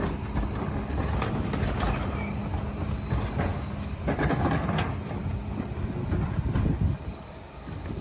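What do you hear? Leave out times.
Diesel engine of a split-body rear-loader garbage truck running steadily, with repeated bangs and clatter as plastic carts and bins are tipped into its hopper.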